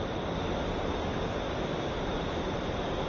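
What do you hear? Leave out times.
Steady rushing hiss with the low drone of a distant engine underneath.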